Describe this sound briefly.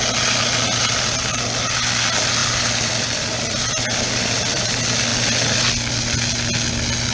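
Portable fire pump engine running steadily at high revs while pumping, with the hiss of two water jets spraying from the hose nozzles.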